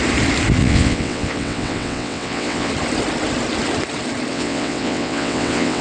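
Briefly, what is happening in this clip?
Heavy tropical-storm rain falling steadily, with water streaming off the edge of a roof close by.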